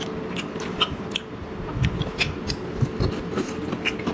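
Close-miked chewing of fried fish balls: irregular sharp mouth clicks and smacks, several a second.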